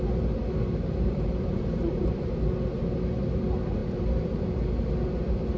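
Steady low rumble of a jet airliner's engines at ground idle heard inside the cabin while the plane taxis, with a faint steady hum over it.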